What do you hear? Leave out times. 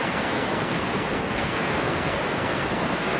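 Flash-flood water, thick with mud and woody debris, rushing steadily; an even, loud rush that never lets up.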